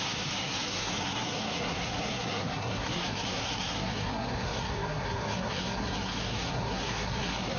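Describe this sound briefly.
Correct Craft motorboat's engine running steadily at speed, a steady drone over the rush of water.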